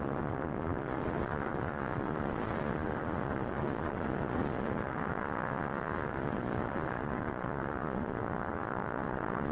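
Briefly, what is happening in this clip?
Loud, steady rush of airflow over the microphone of an action camera mounted on an RC model plane in flight, swelling slightly now and then.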